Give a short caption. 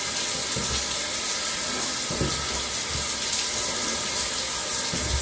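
Handheld shower sprayer running steadily, spraying water onto a wet dog's coat in a tiled tub, with a few dull low thumps.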